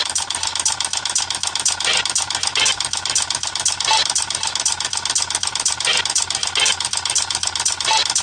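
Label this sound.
flip clock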